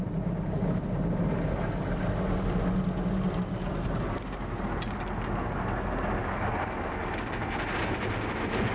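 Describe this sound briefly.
Automatic car wash water spray and cloth brushes beating on the car, heard from inside the cabin: a loud, steady rush like heavy rain on the roof and glass.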